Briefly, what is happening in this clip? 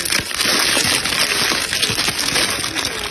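Plastic snack-cake wrappers crinkling and rustling continuously as macaques grab packets out of cardboard boxes and pull them open.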